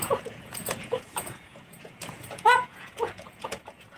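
Alexandrine parakeet giving a few short calls, the loudest about two-thirds of the way in, among soft scattered clicks.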